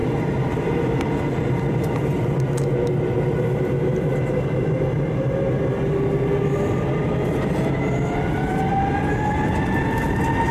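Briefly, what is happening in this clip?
Airbus A321's IAE V2500 turbofan engines heard from the cabin, running with a steady hum during taxi.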